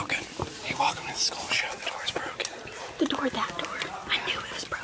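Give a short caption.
People whispering in hushed voices close to the microphone, in short irregular bursts.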